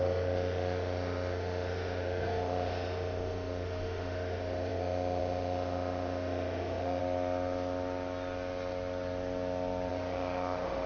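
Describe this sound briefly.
A steady low hum with many evenly spaced overtones, unchanging in pitch.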